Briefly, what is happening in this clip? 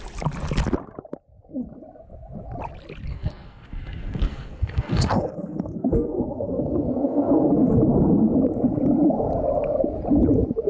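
Water heard through a submerged action camera.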